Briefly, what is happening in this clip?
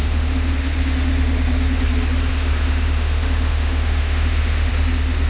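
Car running: a steady low rumble with a steady droning hum above it.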